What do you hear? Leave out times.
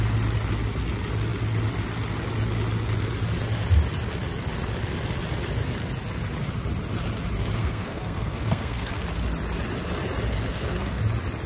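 Steady hiss of falling water.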